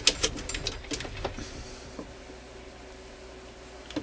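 Small sharp clicks and taps from hands working the metal record-changer mechanism of a suitcase record player while oiling it, thick in the first two seconds and again near the end, over a faint steady hum.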